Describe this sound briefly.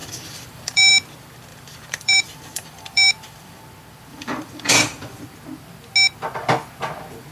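Motorola StarTAC analog cell phone beeping as its keys are pressed to step through the menus.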